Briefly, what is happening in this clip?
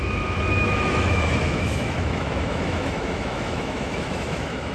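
Diesel freight locomotive passing with its engine droning.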